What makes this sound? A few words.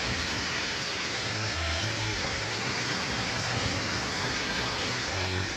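ocean waves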